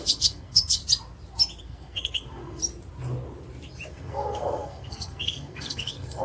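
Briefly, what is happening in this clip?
A flock of European goldfinches twittering and calling.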